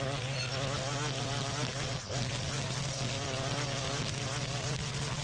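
Gas string trimmer running steadily as it cuts through tall grass. Its buzzing pitch wavers slightly under load, and it dips briefly about two seconds in.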